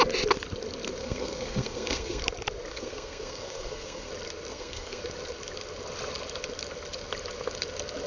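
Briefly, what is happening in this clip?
Underwater sound in the sea: a steady muffled wash with many scattered sharp clicks.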